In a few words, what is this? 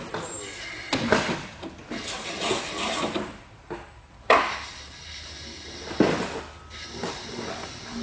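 concrete slab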